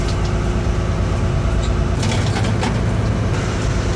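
Fishing boat's engine running steadily, a continuous low drone, with a few sharp light clatters about two to three seconds in.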